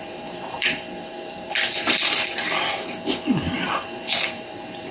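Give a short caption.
Crunching of a hard taco shell bitten and chewed close to the microphone.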